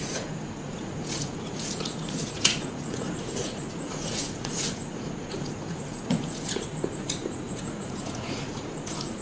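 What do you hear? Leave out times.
Eating sounds from a meal eaten by hand off a steel plate: chewing and mouth clicks, with fingers working rice on the plate, heard as scattered, irregular soft clicks and crackles.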